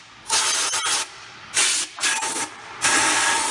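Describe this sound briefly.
Compressed air hissing from a pneumatic air blow gun at the rear differential. It comes in several short blasts.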